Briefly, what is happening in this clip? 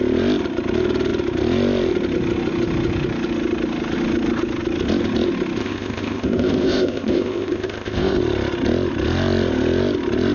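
KTM 300 two-stroke dirt bike engine running under way, its pitch rising and falling over and over as the throttle is worked.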